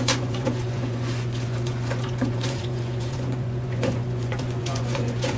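Hands handling a Kirby vacuum's plastic fill tube, corrugated hose and cloth bag, giving scattered light clicks and rustles over a steady low hum.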